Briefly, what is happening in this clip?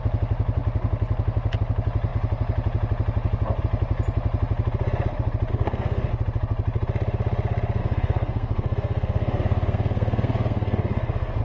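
Quad (ATV) engine running close to the microphone as the machine crawls over a rough dirt trail. The engine speed rises and falls a few times.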